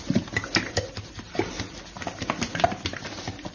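Plastic shampoo bottle being shaken by hand: faint, irregular taps and rubbing of the hand on the plastic and the shampoo shifting inside.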